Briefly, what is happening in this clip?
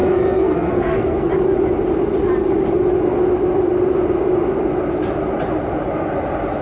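A Downtown Line MRT train running, heard from inside the carriage: the steady rumble and hum of the train in motion.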